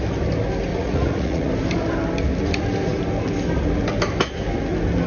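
Steady sizzling of meat on a barbecue grill under a hum of restaurant noise, with a few light clinks of metal chopsticks and a plate, the sharpest about four seconds in.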